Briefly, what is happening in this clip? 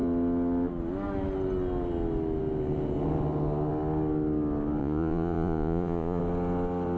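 Small mini motorcycle engine running hard at high revs, heard from on board during a race. Its pitch holds.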